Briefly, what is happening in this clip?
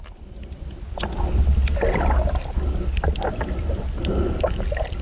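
Muffled water movement heard from a camera held under the sea surface: a low rumble with many scattered clicks and knocks.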